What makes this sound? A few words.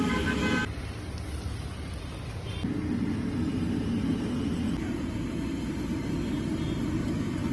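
traffic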